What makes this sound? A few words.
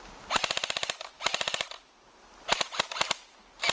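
airsoft gun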